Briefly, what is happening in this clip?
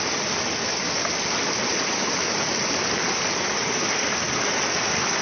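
Steady rushing of a fast mountain stream or river over rocks, an even, unbroken roar of water.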